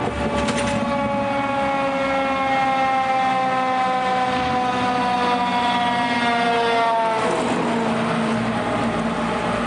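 KME fire engine's siren winding down in one long, slowly falling wail that drops away about seven seconds in, with the truck's engine running underneath.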